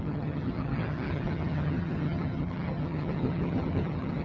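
Strong wind buffeting the microphone over the steady rush of heavy storm surf.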